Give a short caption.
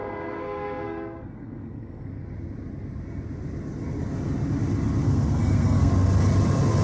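CN GE C44-9W freight locomotive approaching and passing, sounding its Nathan K3L air horn.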